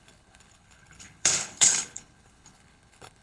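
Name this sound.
metal tank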